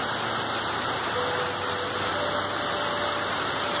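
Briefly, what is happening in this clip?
Heavy rain falling steadily, an even, unbroken hiss.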